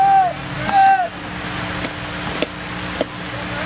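Two short shouted calls from players on the pitch about a second apart, each one brief, rising-then-falling tone. Steady rain hiss with a low hum runs underneath, and a few faint taps come later.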